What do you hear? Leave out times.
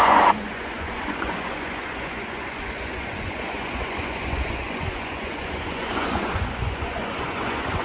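Small waves lapping and washing onto a sandy beach in a steady wash, swelling a little now and then, over a low rumble.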